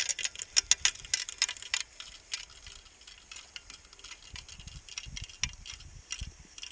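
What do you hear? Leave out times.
Spinning reel ticking and clicking as a hooked trout is played and reeled in.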